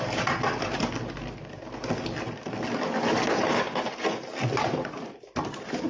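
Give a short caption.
A cardboard box being opened by hand: packing tape peeled from the box end and the cardboard flap pulled open, with cardboard scraping and plastic wrap rustling in irregular crackles.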